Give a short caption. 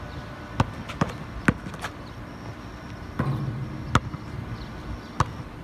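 A basketball bouncing hard on an outdoor asphalt court as it is dribbled: sharp, irregular bounces, sometimes several in quick succession, over a low rumble that comes and goes.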